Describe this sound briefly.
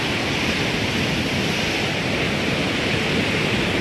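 Steady rush of ocean surf breaking on a sandy beach, an even hiss with no change in level.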